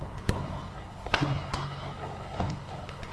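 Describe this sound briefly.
Badminton rally: a string of sharp racket strikes on the shuttlecock at irregular intervals, about six in all, mixed with players' footwork on the court mat.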